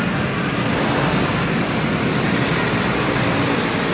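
Steady background din of a large indoor exhibition hall: an even, continuous rumble and hiss with no distinct events.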